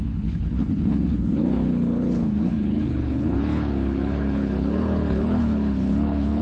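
Off-road vehicle engine running under throttle, its pitch rising and falling repeatedly as it is worked.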